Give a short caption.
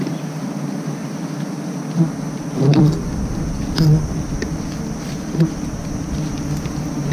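Wild honeybees buzzing around their nest as it is smoked, a steady low hum that swells and fades.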